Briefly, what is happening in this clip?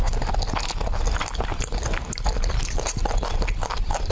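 Loud, close-up eating sounds, chewing and mouth noises with many sharp clicks and crunches.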